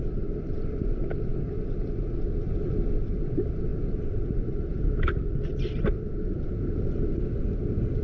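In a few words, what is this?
river water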